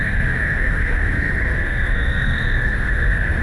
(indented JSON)
{
  "title": "碧湖公園, Neihu District - The park at night",
  "date": "2014-03-19 19:38:00",
  "description": "The park at night, Frogs sound, Traffic Sound\nBinaural recordings",
  "latitude": "25.08",
  "longitude": "121.58",
  "altitude": "24",
  "timezone": "Asia/Taipei"
}